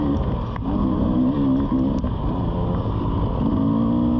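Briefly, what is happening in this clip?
Dirt bike engine heard close up from the bike itself while riding a rough trail, its note rising and falling with the throttle and dropping away briefly several times. Scattered sharp clicks and knocks run through it.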